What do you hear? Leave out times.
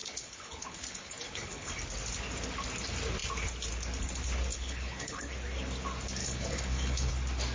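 Steady rain falling.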